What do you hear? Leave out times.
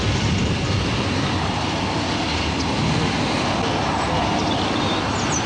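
Steady wind rumbling on the microphone beside open water.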